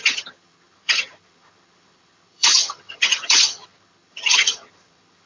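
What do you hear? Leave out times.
Computer keyboard being typed on: short bursts of a few quick keystrokes with pauses between.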